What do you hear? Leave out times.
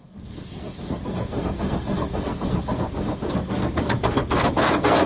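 Automatic car wash spraying water against the car, heard from inside the cabin: a loud hiss with a rapid, regular pulsing.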